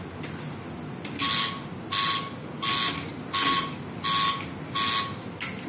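LEGO Mindstorms EV3 brick's speaker sounding the anti-theft alarm: about six short buzzy beeps, evenly spaced a little under a second apart, starting about one and a half seconds in. A few light clicks come from the plastic model as it is handled.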